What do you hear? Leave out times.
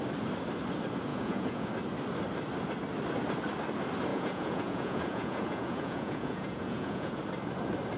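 Freight train of railway tank wagons passing close by, its wheels rumbling and clattering steadily over the rails.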